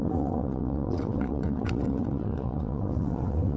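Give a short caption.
Outdoor background sound: a steady low rumble.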